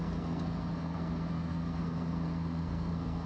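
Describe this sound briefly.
Boat engine running with a steady drone.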